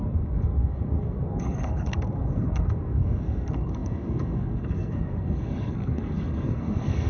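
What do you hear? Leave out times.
Handling of a broken HP Pavilion laptop keyboard deck, with a few plastic clicks and scrapes over a steady low wind rumble on the microphone.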